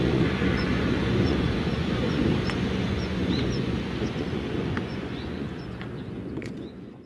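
Outdoor waterside ambience: a steady low rumbling noise with a short, high chirp repeating about twice a second. Everything fades out near the end.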